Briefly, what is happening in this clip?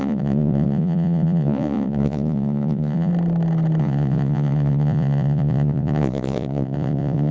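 2009 Honda CBR600RR inline-four with a Two Brothers exhaust, heard on board while riding.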